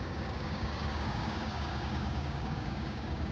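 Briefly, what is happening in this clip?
Steady traffic noise from vehicle engines idling and running in a jam, heavy trucks among them.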